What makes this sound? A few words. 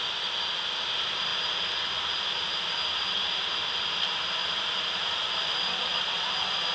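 jet engine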